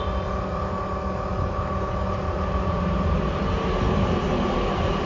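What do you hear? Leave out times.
Steady mechanical hum with several held tones, one high tone standing out, from running machinery such as a fan or motor.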